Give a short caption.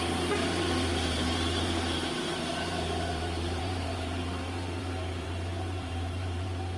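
Hino 500 truck's diesel engine running under load as the heavy truck takes a steep hairpin and climbs.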